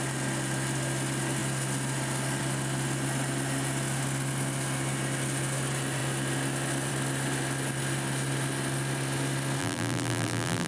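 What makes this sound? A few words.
boat engine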